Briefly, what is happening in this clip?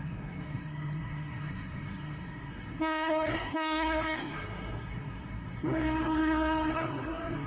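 Locomotive air horn of a train moving away, sounding in separate blasts.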